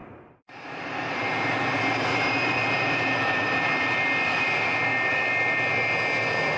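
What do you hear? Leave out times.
A Douglas DC-3/C-47's twin radial piston engines run loud as the aircraft rolls along the runway, slowly fading as it moves off.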